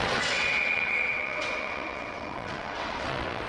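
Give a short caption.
Hockey sticks and puck knocking against the rink boards.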